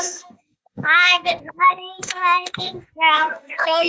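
A high-pitched child's voice singing in long held notes over a video-call connection, breaking off briefly about half a second in and starting again a second in.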